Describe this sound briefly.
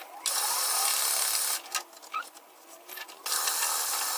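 Sanding block rubbed by hand over a carbon fiber fender, making a rasping scrape, alternating with a cloth wiping the surface. The rubbing stops for a few short pauses.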